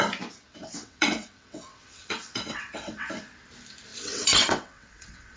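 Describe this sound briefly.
Metal cutlery knocking and clinking against ceramic plates and bowls while food balls are coated in egg and breadcrumbs: a string of light taps.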